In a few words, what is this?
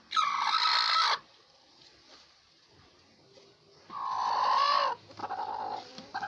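chicken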